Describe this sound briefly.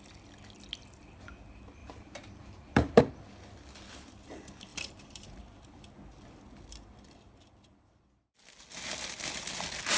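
Kitchen sounds: water running and dripping, with dishes and utensils knocking now and then.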